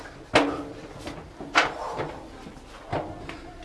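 Footsteps knocking on the slatted wooden ramp of a steep, narrow stone passage as a person climbs: five sharp footfalls about a second apart, the fourth softer.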